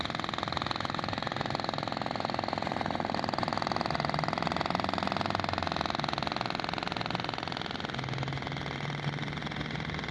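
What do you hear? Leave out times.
Corded electric demolition hammer breaking up road asphalt, a dense, rapid hammering.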